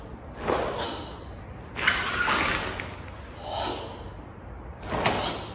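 A karateka's sharp, forceful breaths pushed out with the techniques of the kata Gekisai Sho, about five of them, one every second and a half or so.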